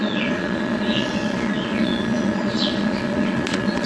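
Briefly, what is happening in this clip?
Small birds chirping in many short, irregular, falling notes over a steady low hum.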